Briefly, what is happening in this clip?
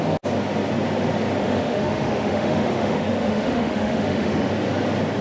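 Steady mechanical hum and rumble inside an enclosed amusement-ride cabin as it rises and turns.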